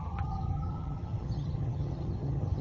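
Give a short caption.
Emergency vehicle siren wailing.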